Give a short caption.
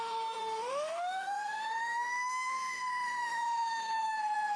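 Fire engine's siren wailing loudly.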